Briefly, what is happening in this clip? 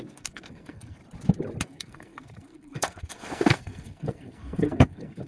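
Irregular knocks, taps and clicks of hand-tool work and tools being handled on a hard floor.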